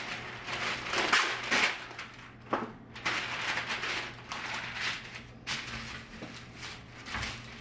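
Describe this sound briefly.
A sheet of parchment paper being handled and crinkled, rustling in a long run of irregular bursts.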